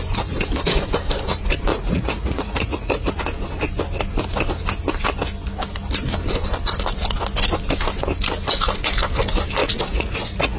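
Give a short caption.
Close-miked biting and chewing of crispy, sauce-glazed fried chicken: a dense, continuous run of crunches and crackles.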